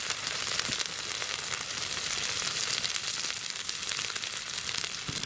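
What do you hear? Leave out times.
Chunks of fatty meat sizzling and frying in rendered fat on a hot steel harrow disc used as a pan, a steady high hiss with a few sharp pops and clicks.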